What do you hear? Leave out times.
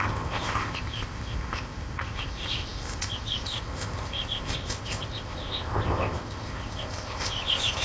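Young chickens peeping and softly clucking as they forage, short high chirps scattered throughout.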